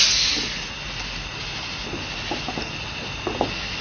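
Cap being twisted off a fresh, unopened plastic bottle of Diet Coke: a sudden sharp hiss of escaping carbonation that fades away within about a second.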